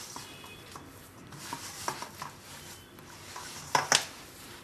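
Hands kneading soft, sticky dough in a stainless steel bowl: soft squishing with scattered light clicks and knocks, the loudest two close together about four seconds in.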